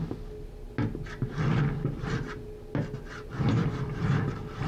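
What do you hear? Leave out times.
Metal spatula smoothing whipped cream around the sides of a cake on a turntable.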